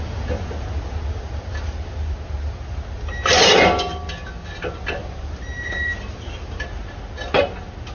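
Cordless reciprocating saw being handled with its blade set against the steel exhaust pipe: light knocks and scrapes over a steady low hum, with one short, loud burst about three and a half seconds in and a smaller knock near the end.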